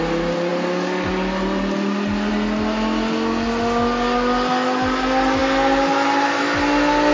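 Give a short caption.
Audi R8 5.2 L V10 engine through an EVOX ValveTronic exhaust, making one long pull on a chassis dyno. Its pitch climbs slowly and steadily the whole time as the revs build in a single gear.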